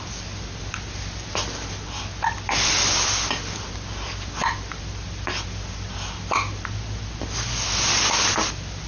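Newborn baby hiccupping: three short, sharp hics about two seconds apart, with two longer soft breathy sounds between them.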